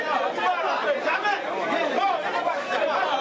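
A crowd of people all talking and arguing at once, many overlapping voices in a heated, unusual racket.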